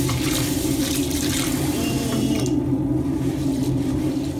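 Kitchen tap water pouring into a bowl of mung beans being rinsed in a stainless-steel sink; the stream stops about two and a half seconds in. A steady low hum runs underneath.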